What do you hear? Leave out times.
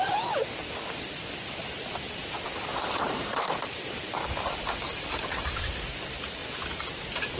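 Steady rushing of a waterfall, with irregular clacks and rattles of metal tent poles being handled, loudest in a couple of clusters.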